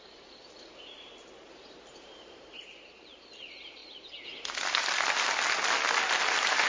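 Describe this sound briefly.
Birds chirping faintly over quiet outdoor background.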